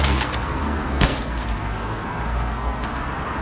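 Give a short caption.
Low outdoor rumble of tyres rolling on tarmac and passing road traffic under a mountain e-bike ride.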